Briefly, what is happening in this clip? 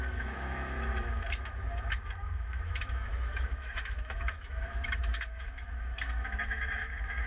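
BMW 318i E30 rally car's four-cylinder engine, heard from inside the cabin.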